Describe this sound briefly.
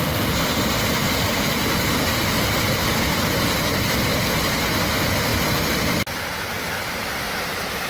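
Small waterfall pouring into a rock pool: a loud, steady rush of water.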